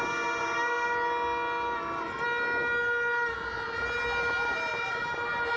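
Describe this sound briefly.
Several horns blown by spectators, long overlapping steady blasts at different pitches, over a crowd cheering and shouting.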